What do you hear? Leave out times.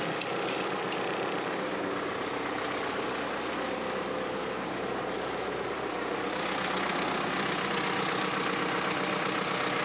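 John Deere 6430 tractor's six-cylinder diesel engine running steadily, close to idle.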